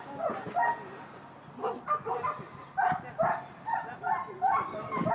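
German Shepherd barking in a quick run of short, high-pitched barks and yips, worked up as it strains toward a helper's bite pillow in bitework training.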